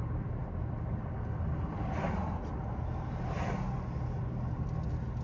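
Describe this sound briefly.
Car engine and tyre noise heard from inside the cabin while driving.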